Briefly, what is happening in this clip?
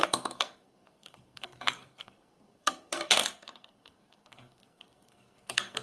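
Ice cubes dropped one by one into cold milk in a steel blender jar: several short clusters of clinks and clicks as the cubes knock against each other and the jar.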